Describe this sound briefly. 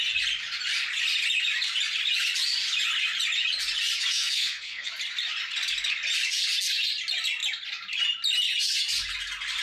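Budgerigars chattering, a dense, unbroken stream of overlapping chirps and squawks.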